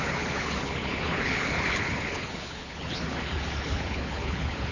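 Indian Railways inspection car running along the track at a distance: a low, steady rumble.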